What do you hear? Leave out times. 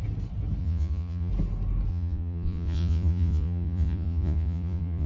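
Car engine idling, heard from inside the cabin as a steady low hum.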